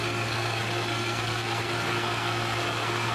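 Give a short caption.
Intorex CI 1500 copy lathe running, its knives cutting a spinning wooden spindle: a steady machine hum and a fixed tone, with higher whines that slowly fall in pitch as the cut goes on.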